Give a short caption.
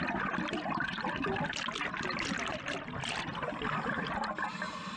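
Scuba divers' exhaled air bubbling and rushing out of the regulator underwater, in long loud bursts.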